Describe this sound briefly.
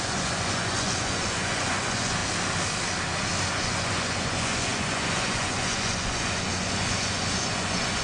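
Harvest machinery running steadily: a loud mechanical rush.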